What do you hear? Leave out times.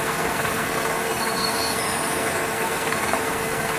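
Textile warping machinery running steadily.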